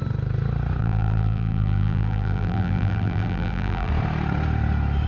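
Motorcycle engine running at low speed up a rough, stony dirt track, with the clatter of the bike jolting over loose rocks.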